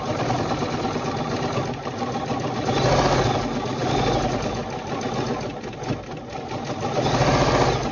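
Bernina 505 QE sewing machine stitching continuously in free-motion quilting, the needle running fast with its speed rising and falling, dipping briefly about six seconds in.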